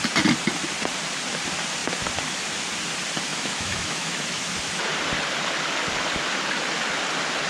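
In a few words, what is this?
stream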